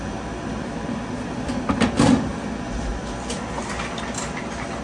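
Lid of a home-built LDMOS HF power amplifier's case being put back on. There is a click at the start, then a cluster of knocks about two seconds in, the loudest part, and a few light taps after.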